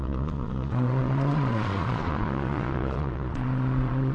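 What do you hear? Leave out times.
Straight-piped BMW M4 F82's twin-turbo inline-six through a non-resonated AWE Track exhaust, driving: a loud drone that climbs in pitch a few times under acceleration and drops back sharply.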